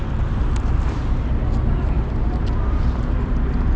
People and vehicular traffic.
Recording Gear: Zoom F4 Field Recorder, LOM MikroUsi Pro.
Thüringen, Deutschland